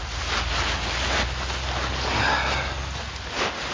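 Wind buffeting the microphone, mixed with the rustle of the tent's nylon floor and walls as a man settles down onto it.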